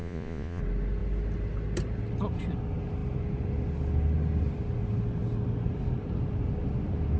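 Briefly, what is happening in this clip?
A car driving slowly, heard from inside the cabin: a low rumble of engine and tyres.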